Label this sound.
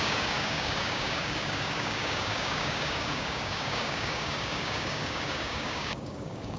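ship whistle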